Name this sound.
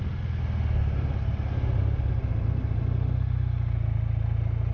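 motorcycle engine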